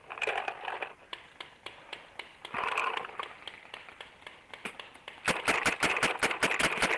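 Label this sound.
game gun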